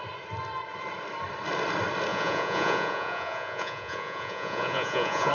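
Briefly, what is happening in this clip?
A badminton rally over steady arena crowd noise, with sharp racket strikes on the shuttlecock.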